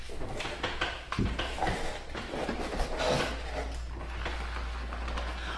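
Handling noises: clicks and rustles as a screw lid is turned on a small spice jar and packaged items are moved about in a cardboard box.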